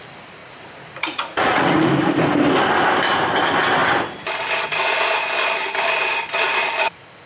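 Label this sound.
chain hoist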